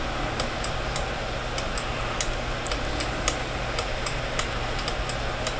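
Light, irregular ticking clicks, a few a second, over a steady low hum.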